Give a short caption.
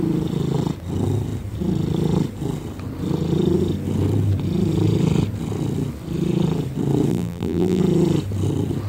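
A ginger domestic cat purring close up while its head is stroked.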